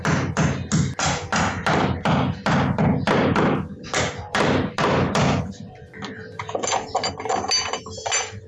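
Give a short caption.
A small hammer tapping a plastic wall plug into a drilled hole in a ceramic wall tile.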